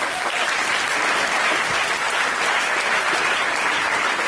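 Theatre audience applauding, dense and steady.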